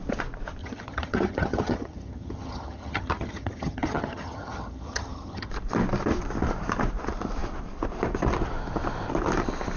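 Cardboard boxes and packaging rustling and knocking as small product boxes are packed into a cardboard shipping box, with scattered short knocks, the sharpest about five and a half seconds in.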